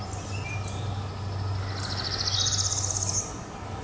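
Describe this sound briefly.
Songbirds chirping and calling.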